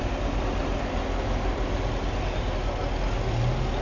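An early-1960s Ford Thunderbird's V8 running at low speed as the car rolls past, a steady low engine drone. A stronger, deeper engine note comes in near the end.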